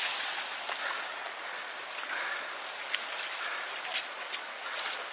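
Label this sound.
floodwater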